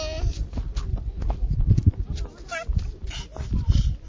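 A toddler's high, sliding vocal sound trails off in the first half-second, followed by a low rumble of wind on the microphone and a short, fainter voice sound near the middle.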